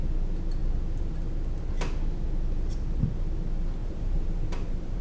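A few faint clicks and a soft knock as a small hex screwdriver drives a screw into a carbon-fibre drone frame on a silicone mat, over a low steady hum.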